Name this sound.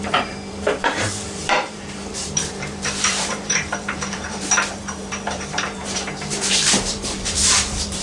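drill press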